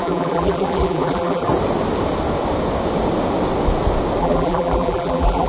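Outdoor ambience of steady wind hiss with a few low buffets on the microphone, and a faint, short, high chirp repeating a little more than once a second.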